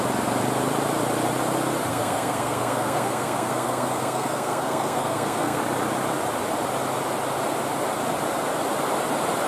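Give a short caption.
River in flood rushing over rocks and a weir in a steady wash of water noise.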